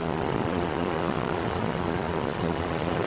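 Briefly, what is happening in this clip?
Busy city road traffic.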